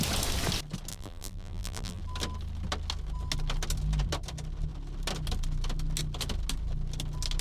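Loud rain hiss that cuts off about half a second in. Then, from inside a car's cabin, many scattered raindrops tick on the roof and glass over a low steady hum.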